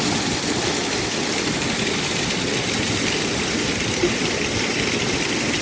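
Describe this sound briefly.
Small mountain waterfall and stream cascading over boulders: a steady, even rush of falling water.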